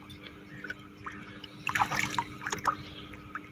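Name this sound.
fish splashing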